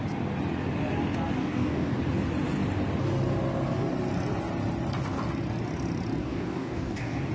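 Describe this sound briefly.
Samosas sizzling as they deep-fry in a karahi of hot oil, with street traffic and vehicle engines running close by and voices in the background.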